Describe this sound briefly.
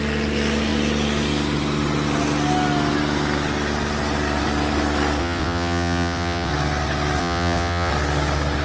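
Diesel tractor engines running hard in a chained tractor tug-of-war.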